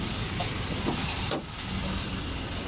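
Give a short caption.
Proton Wira 1.5's four-cylinder engine running steadily at idle.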